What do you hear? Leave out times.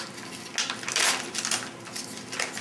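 A plastic MRE wheat snack bread pouch being handled and opened by hand: scattered crinkles and clicks.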